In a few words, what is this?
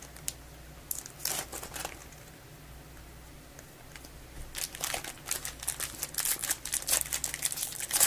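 card wrapper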